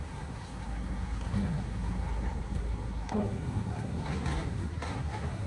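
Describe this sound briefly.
Diesel engine of heavy construction equipment running steadily with a low rumble, with a few sharp clanks and knocks.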